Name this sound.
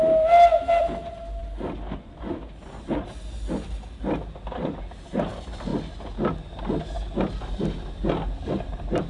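steam locomotive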